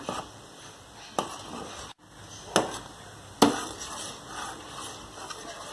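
Metal spoon stirring milk in a steel pot, clinking against the pot in a handful of scattered taps.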